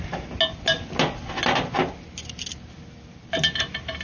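Light metallic clinks and taps, a dozen or so irregular strikes with a couple of brief high tinkling rings, as hardened-steel nipple cups and a fitting tool are handled against a Ford 6.0L diesel's high-pressure oil rail.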